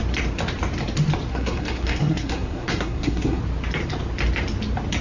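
Typing on a computer keyboard: quick, irregular key clicks, several a second.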